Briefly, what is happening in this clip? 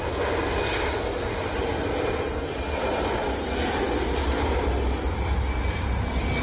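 Airbus A320 twin turbofan jet engines running at take-off thrust during the take-off roll.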